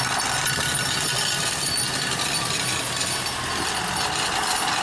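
Farm tractor's engine running low while it carries a wrecked car on its front loader, under a steady rattling and scraping of metal.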